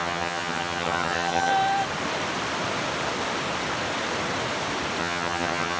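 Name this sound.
river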